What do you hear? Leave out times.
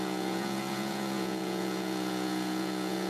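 Large RC model biplane's engine in a ground run-up, propeller spinning, running at a steady pitch.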